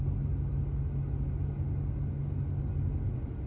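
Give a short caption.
Steady low drone of a car's engine and tyres heard inside the cabin while driving on a snow-covered road.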